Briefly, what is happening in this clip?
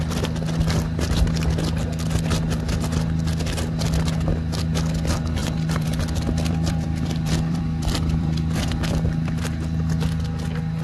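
A steady low machine hum under dense, irregular clicking and crackling.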